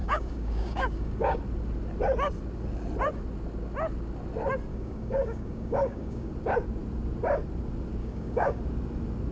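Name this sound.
dog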